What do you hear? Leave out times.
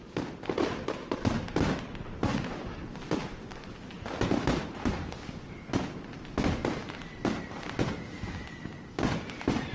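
Fireworks going off.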